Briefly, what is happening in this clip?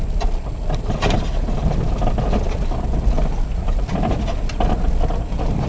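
Cabin of a VW T3 Syncro van driving over a rough gravel track.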